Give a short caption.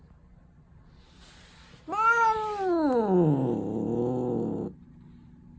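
Newly trapped female tabby stray cat yowling in a wire cage trap: three long, drawn-out calls, each falling in pitch.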